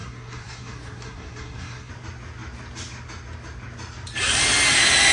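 Power drill starting suddenly about four seconds in and running for about a second and a half. Before it there is only a low steady hum with faint ticks.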